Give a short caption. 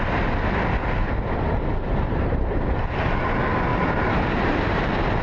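Loud, steady wind rushing over the camera's microphone in tandem paraglider flight, a constant rumbling hiss strongest in the bass.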